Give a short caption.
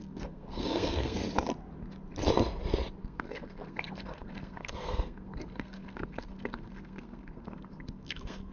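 Close-miked eating of dumpling soup.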